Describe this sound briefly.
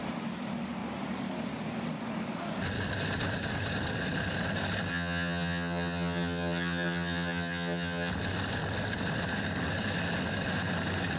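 Outlaw dirt karts racing around an indoor dirt track, their small engines blending into a steady din.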